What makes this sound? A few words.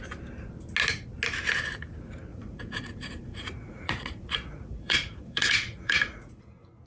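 fork scraping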